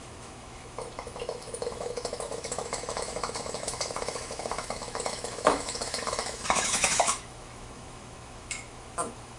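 Water bubbling in a glass vodka-bottle bong as smoke is drawn through it, starting about half a second in and running for several seconds, then a short rush of air before it stops.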